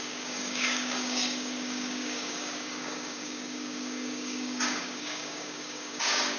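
Steady electrical hum from a body RF slimming machine, which drops out about four and a half seconds in. Near the end comes a run of sharp knocks, about four in a second and a half.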